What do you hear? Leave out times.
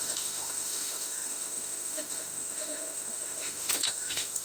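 Steady high-pitched insect drone, typical of crickets, with rustling and handling noise as the wooden box hive is worked.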